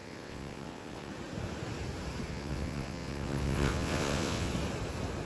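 Ocean surf washing in over rocks, swelling to a wave crashing against a rock about three and a half seconds in, then easing. Wind buffets the microphone with a low rumble.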